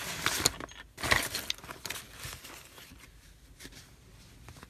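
Small objects and cards being rummaged through by hand: rustling and light clattering over the first couple of seconds, then quieter handling with a few small clicks.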